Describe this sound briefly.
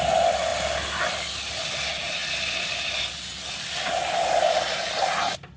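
Garden-hose spray nozzle jetting water onto a plastic toy excavator and wet concrete: a steady, loud hiss with water splattering off the toy.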